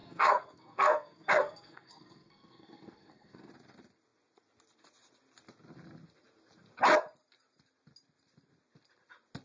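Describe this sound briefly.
Australian shepherd barking at a pink pig Bumble Ball toy.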